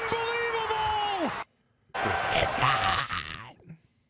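A football play-by-play announcer's long, held yell over a cheering stadium crowd, falling in pitch at the end and cut off suddenly about one and a half seconds in. After a short silence comes a burst of laughter.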